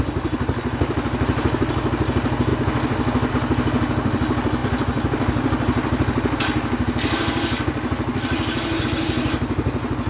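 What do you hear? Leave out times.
Engine-driven homemade circular sawmill running steadily, its large blade sawing a trembesi log into boards.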